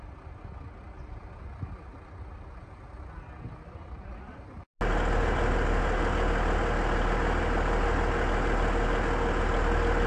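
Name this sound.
diesel engine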